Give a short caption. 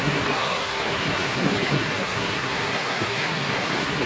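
Artificial waterfall at full flow: a steady rush of water falling and splashing over rock, with a low rumble that swells and fades.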